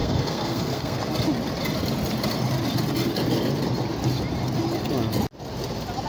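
Steady outdoor street noise with indistinct background voices, picked up on a phone microphone. About five and a half seconds in, the sound cuts out abruptly for an instant, then resumes.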